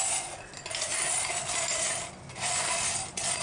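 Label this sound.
metal charms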